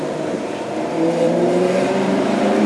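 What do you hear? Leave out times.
Supercar engines revving and accelerating in the street, in several separate rising and falling sweeps.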